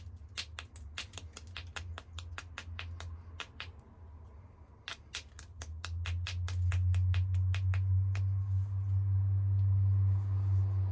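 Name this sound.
hammerstone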